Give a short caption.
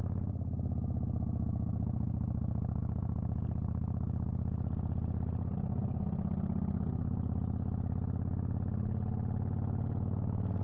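Motorcycle engine running steadily on the road.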